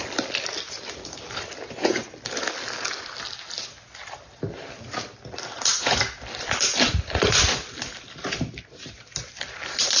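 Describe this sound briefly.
Slime being kneaded and squeezed by hand, giving a run of wet crackles and pops. Later the pops come one at a time and further apart as fingers press into the flattened slime.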